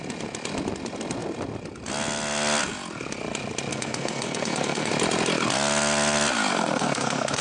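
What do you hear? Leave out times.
Chainsaw cutting through a log at full throttle.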